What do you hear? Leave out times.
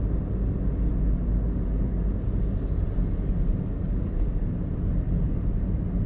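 In-cabin sound of a Suzuki Ignis's 1.2-litre four-cylinder petrol engine and road rumble while driving, the engine note rising as the car picks up speed.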